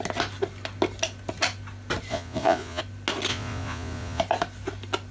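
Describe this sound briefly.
A wooden spoon scraping and knocking inside a yogurt pot as thick soya yogurt is spooned out into a mixing bowl.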